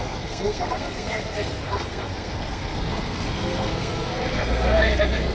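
Roadside street noise: a steady wash of passing traffic with faint background voices. A low rumble swells near the end.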